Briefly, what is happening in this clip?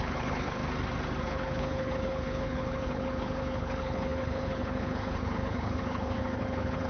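Case W14H wheel loader's A336BD diesel engine idling steadily: an even low hum with a few constant tones above it.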